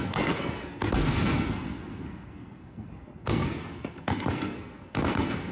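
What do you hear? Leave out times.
Aerial consumer fireworks going off around a residential neighborhood: an irregular, continuous run of sharp bangs, each trailing off in echo.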